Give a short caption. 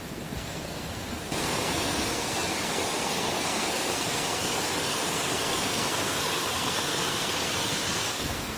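Steady rush of a waterfall pouring out beneath an old watermill and tumbling over a small weir.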